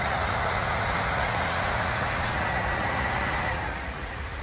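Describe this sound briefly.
Logging truck's heavy engine running steadily, with a high whine on top.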